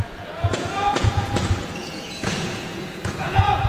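Volleyball rally on an indoor court: a run of sharp thuds from the ball being struck and players' feet landing, with shouts from players and crowd.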